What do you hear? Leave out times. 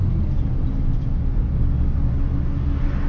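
The 2004 MAN 12.223 SLF bus's 6.9-litre turbo diesel engine running as the bus is driven, heard from inside the cab.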